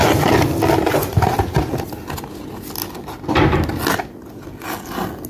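Cardboard box being prised open by hand, with scraping, crinkling and small tearing sounds from its flaps and the packing tape that is shredding as it is pulled. The handling is busiest in the first two seconds, comes again in a short burst about three and a half seconds in, then turns faint.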